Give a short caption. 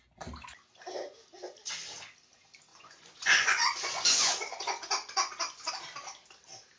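Babies laughing and babbling.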